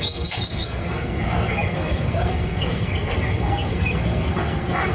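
A bird calling a quick series of short rising chirps, about four a second, that stops about a second in. After that, fainter scattered bird chirps sound over a low steady background rumble.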